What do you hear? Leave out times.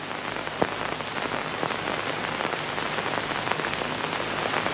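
Steady hiss with scattered faint crackles and clicks: the surface noise of an old film soundtrack between lines of narration.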